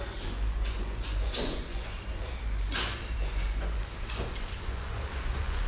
cologne, aachenerstrasse, cafe schmitz
soundmap: köln/ nrw
cafe schmitz, morgens, geschirr geräusche, kaffee zubereitung, hintergrungsverkehr der aachener strasse
project: social ambiences/ listen to the people - in & outdoor nearfield recordings - listen to the people